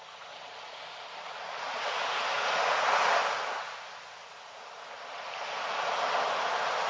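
Small sea waves washing up onto a sandy beach, a hiss that swells and fades: one surge peaks about two and a half seconds in, and a second builds again near the end.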